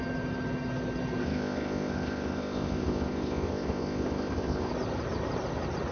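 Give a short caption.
Mi-8 helicopter's turbine engines and rotor running, heard from the open cabin door: a loud, dense, steady rush with a hum.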